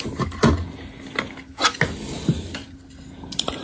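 Scattered light clicks and taps of hands handling a plastic light bar, its mounting stand and cable, about half a dozen small knocks spread through a quiet stretch.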